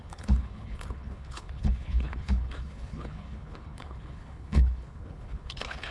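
Close-up eating sounds: crunching bites of raw long bean and chewing, with sharp clicks of a metal spoon against a tray of snails and several dull knocks on the table.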